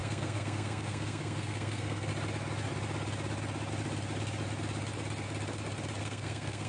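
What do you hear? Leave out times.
Band sawmill machinery running steadily with a low, engine-like hum.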